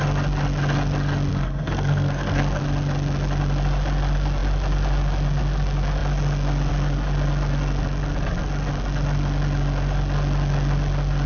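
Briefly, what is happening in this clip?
Cat 289D3 compact track loader's diesel engine running steadily.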